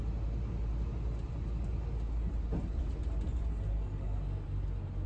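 Scania K320HB bus heard from inside the passenger cabin: the low, steady rumble of its Scania DC9 five-cylinder diesel engine running, with road and body noise.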